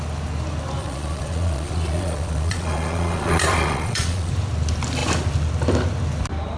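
Metal ladle scraping and clinking against an aluminium cooking pot while cooked mutton korma is scooped out, with a few sharp knocks in the middle, over a steady low hum.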